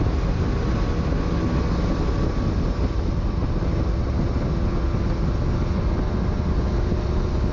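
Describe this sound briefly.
Boat outboard motor throttling up from idle.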